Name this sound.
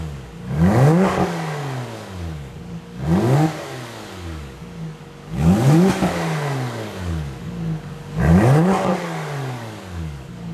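car exhaust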